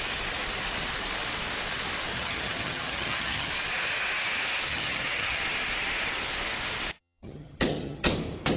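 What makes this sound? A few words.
hammer drill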